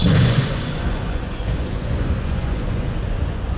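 Sports shoes squeaking on a wooden indoor court, with a hard thud of the futsal ball a little under half a second in; a few more short squeaks near the end.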